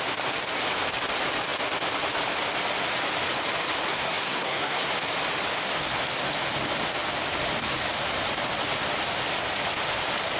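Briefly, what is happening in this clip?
Heavy rain pouring down onto asphalt.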